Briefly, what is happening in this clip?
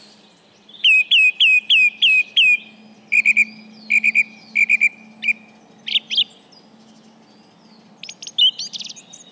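Songbirds singing in separate short phrases of quick repeated high chirping notes.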